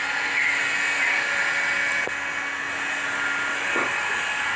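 Handheld heat gun blowing steadily with a faint motor whine, heat-shrinking window tint film onto a car windscreen. A sharp click about two seconds in.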